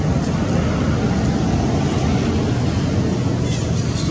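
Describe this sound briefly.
Steady rushing outdoor background noise.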